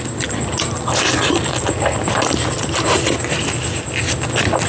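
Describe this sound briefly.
Close-miked eating sounds: a bare hand squishing and mixing rice with curry gravy and quail eggs on a plate, and chewing with the mouth full, heard as a constant run of small wet clicks and smacks.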